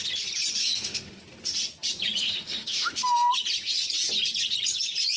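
A flock of small caged birds chirping continuously, a dense high-pitched chatter with a brief lull about one and a half seconds in. One clear short whistle stands out about three seconds in.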